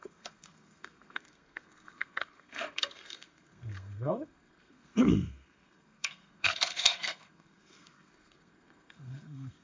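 Small clinks and taps of camp cookware as hot water is poured from a kettle and the kettle is set back on a gas camp stove. Two short wordless voice sounds come around the middle, and a brief scrape or rustle follows about six and a half seconds in.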